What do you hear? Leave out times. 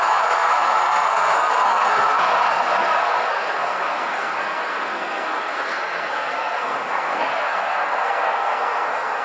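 Pair of Class 37 diesel locomotives under power hauling a charter train through at speed.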